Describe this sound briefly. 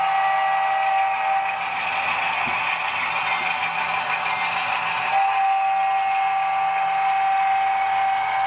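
LokSound sound decoder in an HO scale GE C39-8 model locomotive blowing its multi-chime air horn through the model's small onboard speaker: two long blasts.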